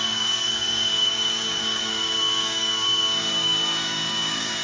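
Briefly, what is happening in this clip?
Angle grinder cutting through metal: a steady high-pitched whine over a harsh grinding hiss, running without a break.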